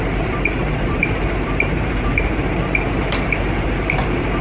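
A steady, even tick repeating a little under twice a second over faint room noise, with one sharp click about three seconds in.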